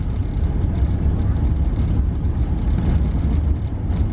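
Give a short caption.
Airbus A380 cabin noise while taxiing: a steady low rumble of the engines and the rolling gear, heard from inside near the wing.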